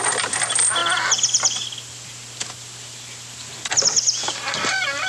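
Farmyard sounds: a small bird trills twice in short, quick bursts of high chirps, and a domestic fowl calls once near the end, over scattered light clicks and knocks from the horses' harness and the wagon and a steady low hum.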